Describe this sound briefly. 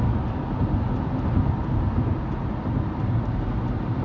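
Steady road and engine noise heard inside a car cruising at highway speed.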